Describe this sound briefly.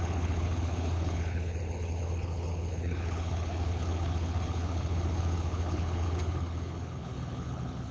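Ram 2500 pickup's engine idling steadily.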